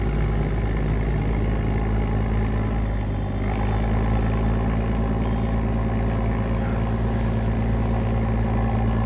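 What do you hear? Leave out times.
A tugboat's diesel engine running steadily under heavy throttle while working to free a grounded barge, a deep, even engine note.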